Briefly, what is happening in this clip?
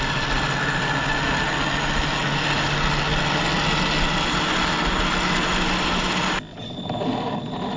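Scale RC off-road truck's electric motor and gearbox whining steadily over rough crunching from the tyres on the ground.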